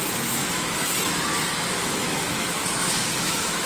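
Steady indoor background din, an even wash of noise with no distinct events standing out.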